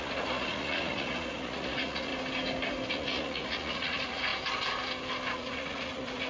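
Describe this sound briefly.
Combine harvester running in the corn.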